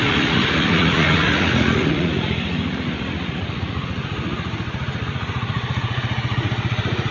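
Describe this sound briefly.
Yamaha Fino scooter's single-cylinder four-stroke engine idling steadily.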